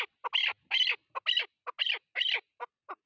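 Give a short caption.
Chukar partridge calling.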